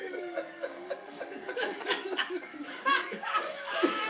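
Chuckling and laughter, with short broken chortles and the loudest burst about three seconds in.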